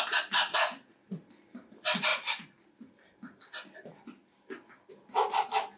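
A person breathing out sharply in quick hissing bursts of about four, three times over, the short forceful breaths a boxer makes with each punch during a hard cardio drill.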